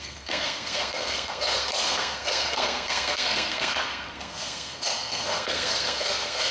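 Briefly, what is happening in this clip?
Paper backing being peeled off an air-release vinyl stripe and handled: irregular rustling and crinkling swishes, loudest in a few sharp sweeps late on.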